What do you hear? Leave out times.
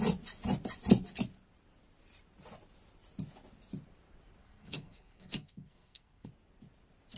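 Large tailor's shears cutting through cloth in quick repeated snips.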